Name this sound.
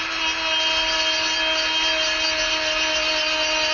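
die grinder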